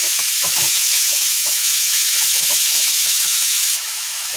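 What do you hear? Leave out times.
Minced beef sizzling in a non-stick frying pan over a gas flame as it browns.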